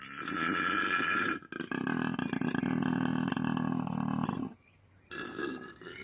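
Male koala bellowing, the deep grunting call males make to attract females. There are three long bouts, broken by short pauses about one and a half and four and a half seconds in.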